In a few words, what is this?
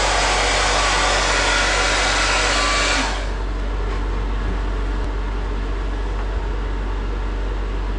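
sprayer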